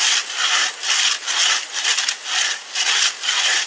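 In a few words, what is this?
bow saw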